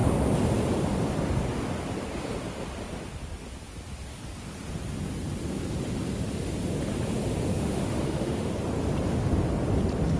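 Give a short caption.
Ocean shore break: waves crashing and washing up the beach.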